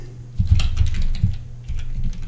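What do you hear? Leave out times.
Computer keyboard typing: an uneven run of keystrokes entering a terminal command.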